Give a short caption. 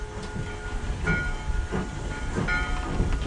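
Steam locomotive heard from its cab: slow exhaust chuffs over a low rumble, with the engine bell ringing in repeated strokes.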